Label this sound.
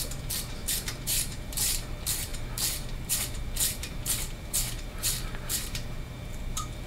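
ratchet wrench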